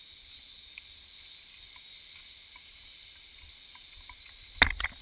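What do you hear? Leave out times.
Footsteps on a leaf-littered forest trail over a steady high hiss of outdoor ambience.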